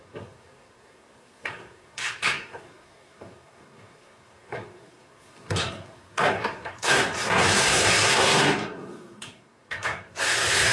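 Cordless drill running in two runs of a second or two each, driving screws to fasten a plastic baffle to a clothes dryer's drum. Both runs come in the second half, after several clicks and knocks of handling.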